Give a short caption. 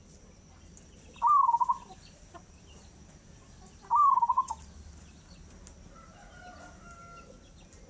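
Caged zebra dove (perkutut) singing in a fast tempo.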